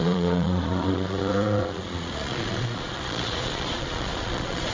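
A car driving past close by, its engine note heard for about the first two seconds and then giving way to a steady rush of traffic and tyre hiss on the wet street.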